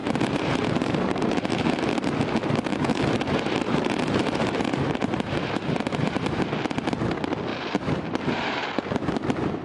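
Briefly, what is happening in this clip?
Aerial fireworks going off in a dense, continuous barrage of bangs and crackling.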